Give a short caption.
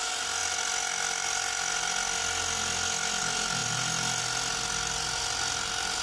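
Electric drill running as it bores a screw hole into a wall.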